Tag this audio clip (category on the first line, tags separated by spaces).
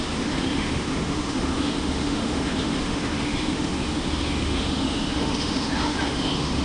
Soundscapes > Nature
data-to-sound alice-holt-forest phenological-recording weather-data field-recording raspberry-pi nature